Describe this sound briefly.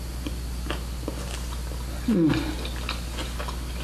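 A person chewing a mouthful of chicken sandwich with small wet mouth clicks.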